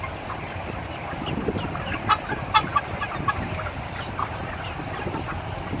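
A crowded flock of 35-day-old broiler chickens clucking, many short calls overlapping, with a few louder calls between about two and three and a half seconds in, over a steady low background noise.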